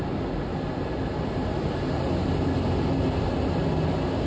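Brightline train with Siemens Charger SCB-40 diesel-electric locomotives pulling out of the station, a steady low rumble.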